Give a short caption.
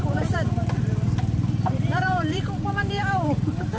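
Motor vehicle's engine running steadily, heard from inside the vehicle as it travels, with voices calling out briefly a few times.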